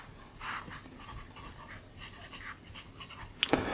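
Pencil writing on graph paper in a spiral notebook: a run of faint, short strokes.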